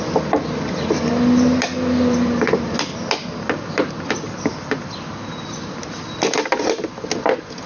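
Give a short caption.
Scissors snipping through a thin plastic drink bottle.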